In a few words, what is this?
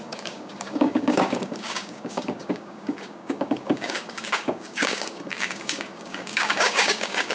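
balloon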